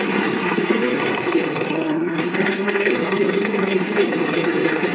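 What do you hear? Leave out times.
A machine running steadily with a continuous mechanical rattle and hum, unchanging throughout.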